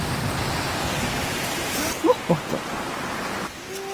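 A small mountain stream and waterfall running, a steady rushing hiss that drops in level about halfway through.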